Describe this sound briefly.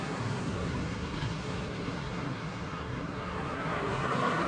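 Motorway traffic passing at speed.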